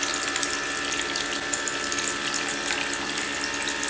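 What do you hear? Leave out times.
Water trickling and splashing as it spills from clay pot to clay pot down a small tabletop fountain and falls into a plastic tub, with a steady hum underneath.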